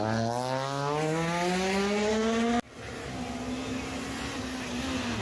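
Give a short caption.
Rally car engine pulling hard out of a tight turn.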